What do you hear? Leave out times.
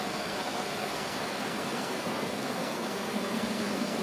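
Docklands Light Railway train running along the track.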